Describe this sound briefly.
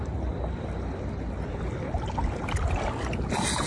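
Water moving and washing along the rocky canal bank.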